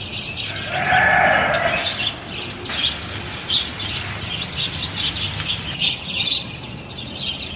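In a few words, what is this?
frying oil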